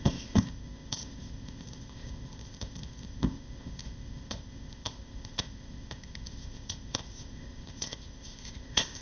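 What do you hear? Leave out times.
Plastic protective film being peeled and worked off an AirPods Pro charging case: soft crinkling and rustling with scattered small clicks and taps.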